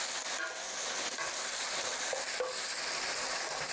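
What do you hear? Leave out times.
Chicken and ginger sizzling in sauce in a wok while a wooden spatula stirs and tosses them, knocking against the pan a dozen or so times with short ringing clicks over a steady sizzle.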